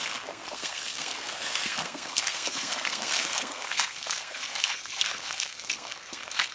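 Legs wading through shallow lake water, an uneven run of splashes and sloshes.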